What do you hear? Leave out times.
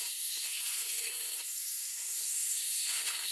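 Electric angle grinder with an abrasive disc grinding rust off the steel blade and tang of an old grass-cutting knife: a steady whine with a grinding hiss.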